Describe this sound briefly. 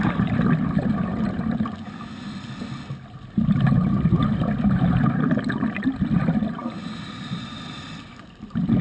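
Scuba diver breathing through a regulator underwater.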